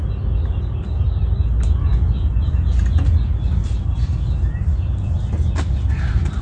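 Outdoor ambience: a steady low rumble with faint chirps and a few sharp clicks near the end.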